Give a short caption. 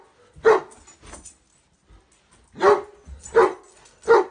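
Six-month-old Bernese Mountain Dog puppy barking in play.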